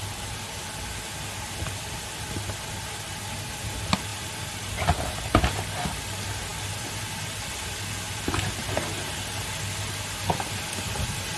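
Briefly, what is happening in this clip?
Steady sizzling hiss of food cooking on the hob, with scattered clinks and knocks of spoons against pans and a bowl.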